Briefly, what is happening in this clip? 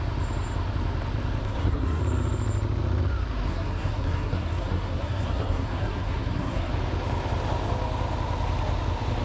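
Motorcycle engine running under way through city traffic with wind noise, its pitch rising and falling as the bike speeds up and slows.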